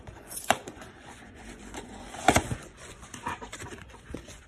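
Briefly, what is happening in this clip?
A kraft cardboard box being handled and opened by hand: card scraping and rustling, with a few sharp knocks.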